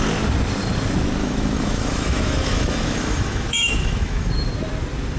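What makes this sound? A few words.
traffic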